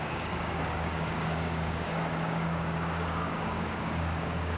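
A motor vehicle's engine running with a steady low hum over street noise, cutting off sharply near the end.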